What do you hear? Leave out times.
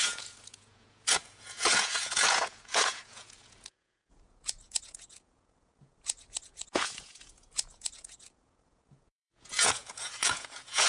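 Bare stranded copper wire crackling and clicking as fingers bend and twist the strands together.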